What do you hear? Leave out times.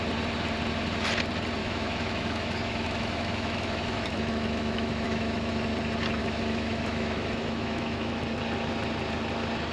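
Heavy-equipment engine running steadily with a low hum.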